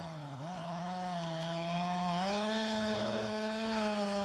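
Chainsaw running at full throttle, cutting into an apple tree's trunk. Its pitch dips sharply about half a second in, recovers, then rises a little about two and a half seconds in and holds steady.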